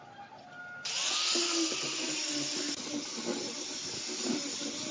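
Angle grinder fitted with a sanding disc, switched on about a second in and spinning up with a rising whine, then sanding the end grain of wooden blocks with a loud, steady hiss.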